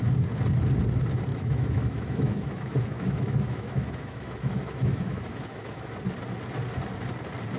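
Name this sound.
thunderstorm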